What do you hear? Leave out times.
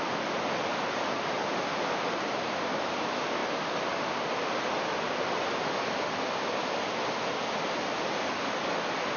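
River in spate rushing through boulder-strewn whitewater rapids: a steady, unbroken rush of churning water.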